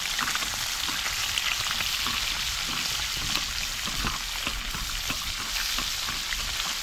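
Whole fish frying in bubbling oil in a black skillet over a wood fire: a steady sizzle full of small crackling pops. Near the end a spatula works among the fish in the pan.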